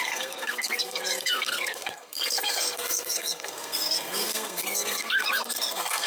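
Scrap-lumber bonfire crackling and popping, with many short high squeaks and whistles from the burning boards.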